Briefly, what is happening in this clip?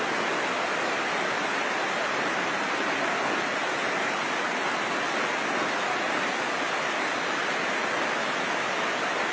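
Waterfall rushing: a steady, unbroken sound of falling water.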